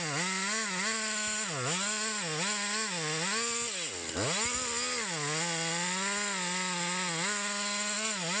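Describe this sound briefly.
Two-stroke chainsaw cutting into a large tree trunk behind the felling notch. Its engine pitch dips and recovers over and over as the chain bogs down in the wood.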